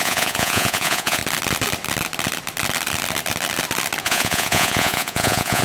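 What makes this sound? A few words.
firework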